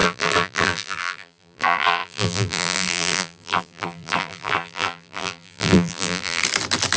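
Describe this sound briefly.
Restocking ASMR: quick clicks, taps and light knocks of packaged snacks, juice boxes and squeeze pouches being set into clear plastic storage bins, with packaging rustling now and then.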